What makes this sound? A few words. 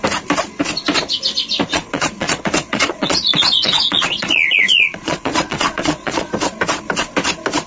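hand plane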